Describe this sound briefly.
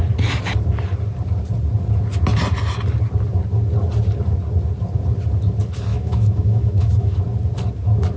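Steady low rumble with a faint hum over it, and a few soft scrapes and taps as dough is folded and pinched by hand on a wooden board.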